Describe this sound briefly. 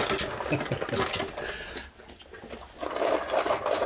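Boxer dogs eating from stainless steel bowls, the food and metal bowls clinking and rattling in a rapid, irregular clatter.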